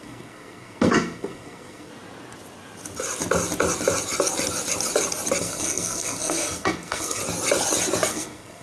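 Metal wire whisk beating thin cake batter in a plastic bowl, a wet swishing with many quick clicks of the wires against the bowl, running for about five seconds and stopping near the end. A single sharp knock comes about half a second in.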